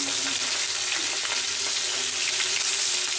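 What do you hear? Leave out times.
Rohu fish steaks frying in hot oil in a metal kadai: a loud, steady sizzle that swells and eases.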